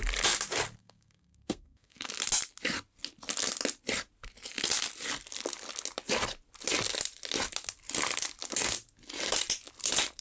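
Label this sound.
slime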